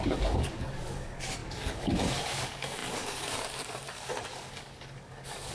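Handling of a large cardboard box and bubble wrap during unpacking: a couple of dull thuds, the loudest about one and a half seconds in, then plastic bubble wrap rustling as a wrapped part is lifted out.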